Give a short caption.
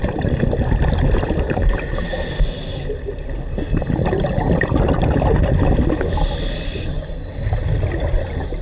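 Scuba regulator breathing heard underwater.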